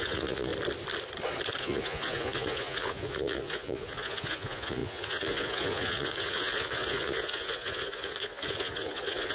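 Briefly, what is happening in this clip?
Bicycle being ridden over town paving: a steady rattle with many small knocks throughout.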